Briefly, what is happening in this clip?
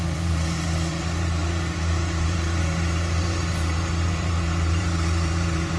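Ride-on mower engine running steadily at mowing speed, slowly growing louder as the mower comes down the hill, with two brief dips in engine speed.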